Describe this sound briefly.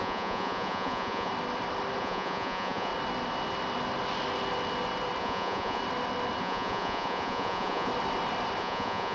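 Automated factory handling equipment (an overhead gantry lifter and roller conveyors) running: a loud, even machine hum with a few steady tones and some lower tones that keep cutting in and out.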